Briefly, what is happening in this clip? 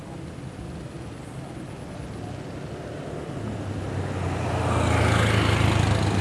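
Honda GX160 163cc single-cylinder engine running steadily as it drives a fishing raft across the water.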